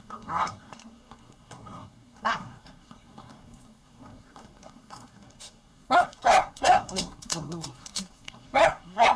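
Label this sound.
dog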